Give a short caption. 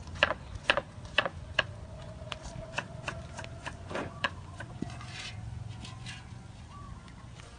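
Knife slicing shallots on a wooden chopping board.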